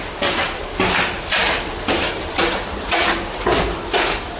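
Footsteps of a person walking, about two steps a second, each a short gritty scrape.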